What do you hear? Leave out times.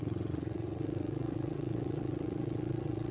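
Engine of a 250cc Lida ATV running steadily while being ridden, with only slight changes in pitch.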